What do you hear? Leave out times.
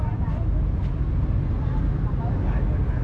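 Street market ambience: people talking nearby over a steady low rumble of road traffic.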